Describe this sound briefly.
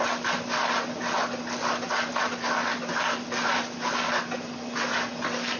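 Hairbrush strokes through long wet hair.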